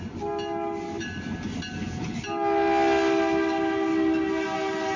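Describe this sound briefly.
EMD diesel freight locomotive's air horn sounding at a grade crossing: two short blasts.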